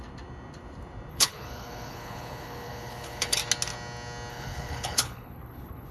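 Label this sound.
electrical hum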